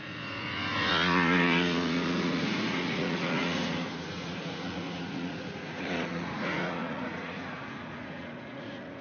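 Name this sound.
snowmobile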